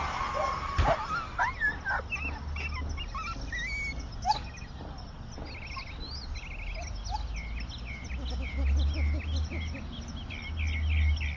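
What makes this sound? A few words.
birds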